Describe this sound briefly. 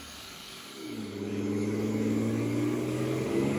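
Toyota Aristo's 2JZ-GTE twin-turbo straight-six on a rolling road.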